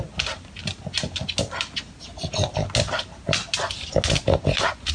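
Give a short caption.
A pug sniffing and snuffling rapidly along the floor, a noisy run of quick nasal sniffs like a vacuum cleaner, as it hunts for leftover food pellets.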